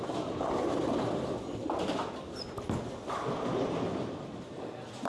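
Bowling alley din: the steady rumble of bowling balls rolling down the lanes, with sharp knocks and clatter, the sharpest about three seconds in.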